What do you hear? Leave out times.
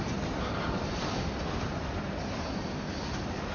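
Freight train's hopper and tank cars rolling past close by: steel wheels clacking over rail joints with a steady rumble.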